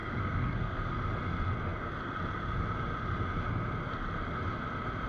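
Motorcycle riding at a steady speed: an even engine drone with road and wind noise, picked up by a bike-mounted action camera.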